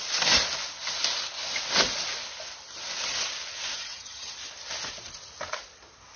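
Rustling of cut bamboo leaves and dry litter as a felled bamboo pole is picked up and lifted onto the shoulder, with soft knocks about one second and two seconds in.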